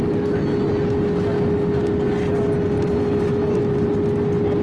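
Airbus A319 cabin noise on approach, heard inside the cabin by the wing: a loud, steady roar of engines and airflow with a steady droning tone running through it.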